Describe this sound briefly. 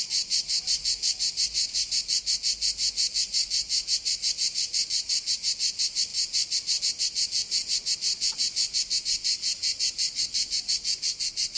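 Cicada buzzing: a loud, high-pitched drone that pulses rapidly and evenly.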